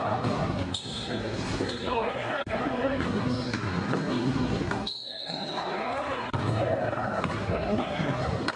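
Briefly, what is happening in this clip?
Live basketball game sound in a gym: a basketball bouncing on the hardwood court, with players' indistinct voices calling out and echoing in the hall.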